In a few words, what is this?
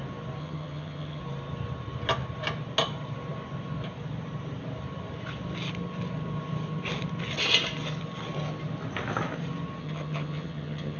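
hammer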